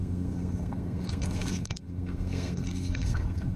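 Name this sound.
motor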